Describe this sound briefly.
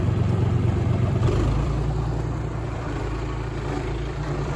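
Walk-behind petrol stump grinder running, its engine working steadily as the cutter wheel grinds into the stump and soil.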